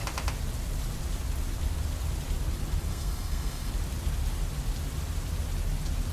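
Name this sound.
rainstorm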